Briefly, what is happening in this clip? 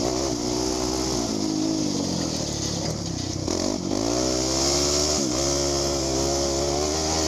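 Sport quad (ATV) engine running hard at speed, its pitch dropping and climbing again several times as the rider shifts gears and works the throttle. A steady hiss runs over it.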